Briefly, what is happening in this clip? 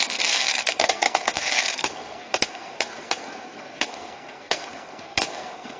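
Aerial fireworks going off.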